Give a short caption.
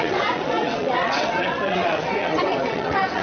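People's voices: several people talking at once, overlapping chatter.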